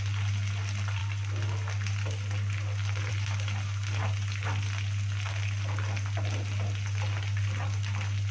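Chopped chard and coriander greens frying in ghee and oil in a non-stick pan, sizzling and crackling steadily as a wooden spatula stirs through them while they toast. A steady low hum runs underneath.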